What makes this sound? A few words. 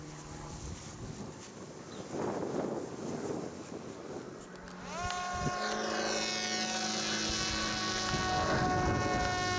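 drone motor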